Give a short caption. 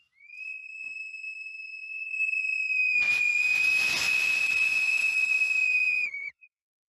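Pre-Columbian-style double-chambered ceramic water whistle sounding a single high whistle.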